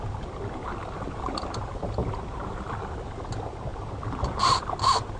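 Steady low rumble on a boat at sea, with water and wind noise. Two short, sharp sounds come close together near the end.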